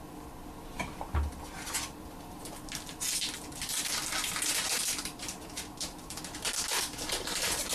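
Foil hockey-card pack wrappers crinkling and cards being handled, in a run of short rustling bursts from about two and a half seconds in.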